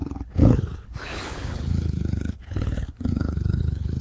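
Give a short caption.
A big cat growling and roaring in a string of long, low, rough calls.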